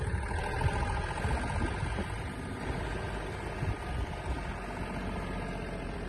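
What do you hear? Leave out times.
Kubota L1-185 mini tractor's three-cylinder diesel engine running steadily as the tractor drives in top gear.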